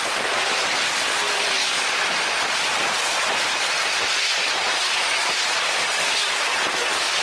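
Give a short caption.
Intermodal freight train rolling past, its wheel and car noise sped up into a steady, high hiss.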